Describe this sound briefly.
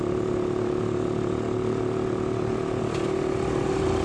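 City street traffic noise.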